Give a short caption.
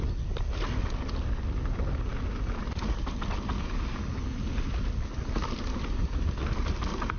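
Nukeproof Mega 290 mountain bike descending a downhill trail: a steady low rumble of wind and tyres on dirt, with scattered knocks and rattles from the bike.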